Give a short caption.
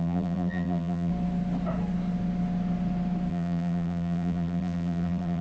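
Interior noise of an electric commuter train rolling slowly along a station platform.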